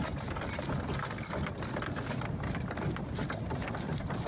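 A horse-drawn cart rolling along a dirt track behind a draft horse, its harness chains and cart jingling and rattling in a steady run of small irregular clicks over a low rumble.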